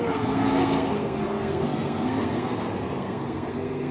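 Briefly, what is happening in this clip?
Several winged 360 sprint cars' V8 engines running laps together on a dirt oval. Their pitch rises and falls continuously as the cars go through the turns and down the straights.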